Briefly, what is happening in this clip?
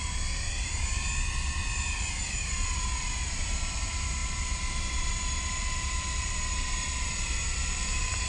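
MJX F45 RC helicopter's electric motor and rotor in flight: a steady whine that swells and sinks in pitch several times as the throttle and distance change.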